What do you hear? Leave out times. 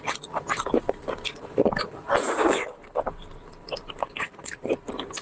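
Close-miked chewing and biting of braised cockscomb oil (pork mesentery fat) in sauce.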